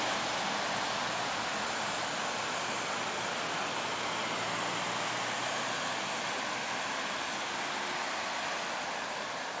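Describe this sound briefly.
Heavy trucks passing close by on a highway: a prime mover towing an oversize low-loader.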